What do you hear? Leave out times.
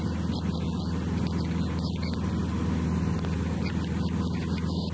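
Light aircraft's piston engine and propeller droning steadily in flight.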